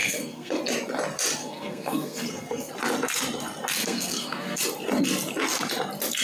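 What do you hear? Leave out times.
Two people eating grilled chicken and rice with their hands: irregular chewing, mouth smacks and small clicks, with the picking and tearing of the chicken meat.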